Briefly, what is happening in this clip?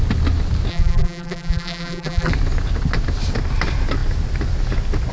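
Handling noise from a handheld camera: faint scattered clicks and taps over a steady low hum.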